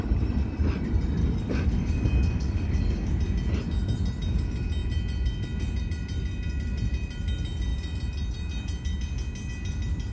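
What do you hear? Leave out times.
Union Pacific freight train's covered hopper cars rolling past, a low rumble with a few wheel clacks early on, fading as the train moves away.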